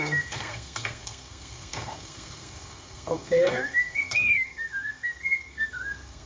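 Garlic and onions sizzling in hot oil in a wok while being stirred. About three and a half seconds in, someone whistles a short wavering tune.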